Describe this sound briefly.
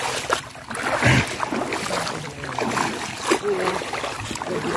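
Footsteps wading through shallow seawater, the water sloshing and splashing irregularly with each step.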